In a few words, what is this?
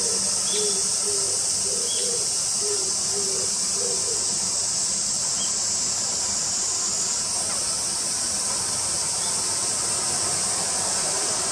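cicadas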